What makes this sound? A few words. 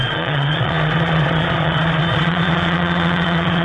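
drone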